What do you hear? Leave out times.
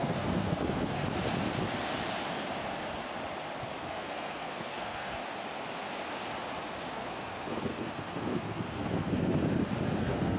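Atlantic surf breaking and washing up the beach in a steady hiss.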